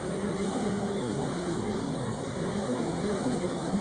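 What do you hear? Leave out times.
Pilot boat's engine running steadily under way, with water rushing along the hull and churning in the wake.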